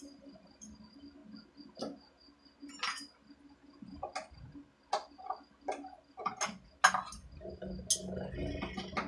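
Irregular small metallic clicks and clinks of pliers and hand tools working a nut tight on a terminal of a homemade transformer welder, busiest and loudest in the second half.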